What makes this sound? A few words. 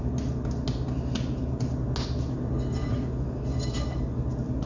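spatula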